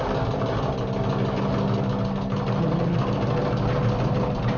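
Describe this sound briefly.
Door lever handle jiggling very fast, a continuous rapid metallic rattle of the handle and latch.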